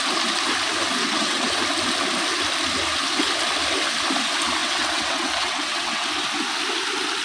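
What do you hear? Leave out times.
Water spilling over mossy rocks in a small cascade: a steady rush and splash with trickling.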